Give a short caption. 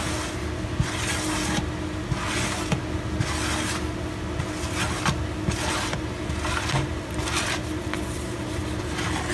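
Plastic squeegee scraping and rubbing in repeated strokes across a guitar back, working epoxy pore filler into the wood grain.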